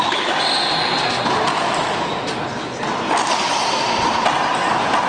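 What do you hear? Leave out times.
Racquetball rally in an echoing court: sharp hits of the ball off racquets and walls, with short high squeaks from shoes on the hardwood floor and a murmur of spectators behind.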